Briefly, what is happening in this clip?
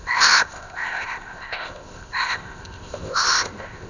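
A flock of house crows cawing, with harsh calls coming in bunches of several at a time and quieter gaps between them.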